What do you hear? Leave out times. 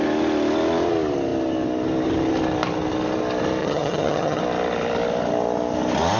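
Chainsaw running.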